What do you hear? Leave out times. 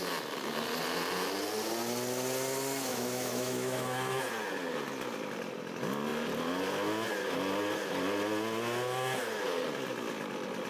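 Small gas engine running after a warm pull-start, revved up and back down several times between spells at a lower speed, running smoothly.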